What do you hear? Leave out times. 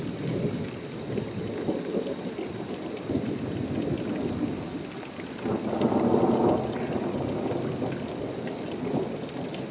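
Thunderstorm.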